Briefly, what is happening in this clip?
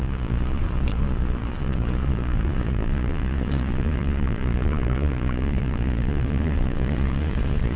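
Steady wind buffeting the microphone of a mountain bike rolling fast downhill on a paved and gravel road, with tyre rumble and a few brief clicks from the bike.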